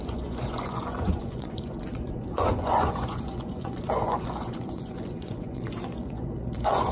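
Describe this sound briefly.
Metal tongs tossing fettuccine in a creamy Alfredo sauce in a pan: wet squelching and dripping of the sauce-coated noodles, with a few sharp clicks of the tongs against the pan.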